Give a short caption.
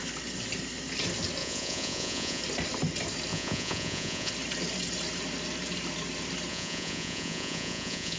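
Kitchen faucet running steadily into the sink while hands are washed under the stream, with a few light knocks.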